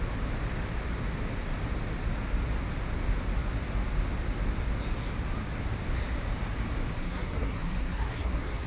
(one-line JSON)
{"title": "中山區聚盛里, Taipei City - Environmental sounds", "date": "2014-02-28 19:04:00", "description": "The park at night, Traffic Sound, Environmental sounds\nPlease turn up the volume a little\nBinaural recordings, Sony PCM D100 + Soundman OKM II", "latitude": "25.06", "longitude": "121.52", "timezone": "Asia/Taipei"}